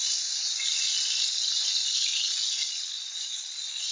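Rohu fish steaks sizzling as they shallow-fry in hot mustard oil, a steady high-pitched hiss, while the pieces are turned over to fry the second side.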